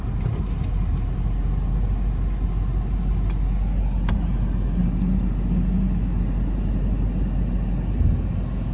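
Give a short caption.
Steady low rumble of engine and tyres inside a BMW car's cabin as it drives slowly, with a couple of faint sharp ticks.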